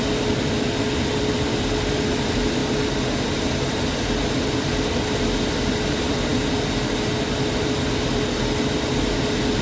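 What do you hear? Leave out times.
Steady cockpit noise inside an L-39 Albatros jet trainer in flight: the even rush of its turbofan and airflow, with a couple of held tones over it.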